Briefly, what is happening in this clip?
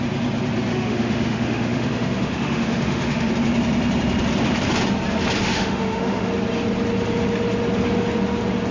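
Inside a MAN Lion's Classic city bus: its turbocharged CNG MAN E2876 engine running under way, with a thin whine from the ZF Ecomat 6-speed automatic gearbox sliding in pitch.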